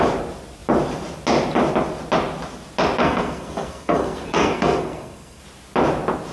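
Chalk writing on a blackboard: a series of sharp taps and short scrapes as letters are stroked on, each ringing on briefly. There is a pause about five seconds in.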